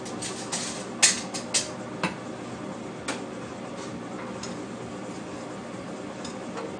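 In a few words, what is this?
dishes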